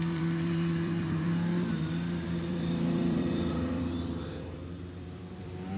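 Vintage two-stroke snowmobiles riding past close by one after another, their engines running steadily, loudest in the first few seconds and then fading, with the next sled's engine coming up near the end.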